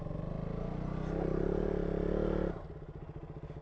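KTM Duke 200's single-cylinder engine running under throttle and growing louder, then the throttle closes about two-thirds of the way in and it drops back to a quieter, even pulsing idle.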